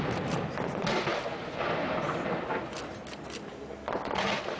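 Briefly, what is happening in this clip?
Aerial firework shells bursting in a continuous barrage: dense bangs and crackling.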